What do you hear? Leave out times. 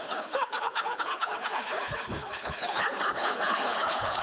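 Live audience laughing, many people at once, loud and sustained.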